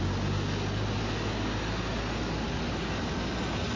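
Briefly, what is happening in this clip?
Jet engines of a Boeing 737 Classic freighter running steadily close by, an even rush with a low rumble that swells and eases.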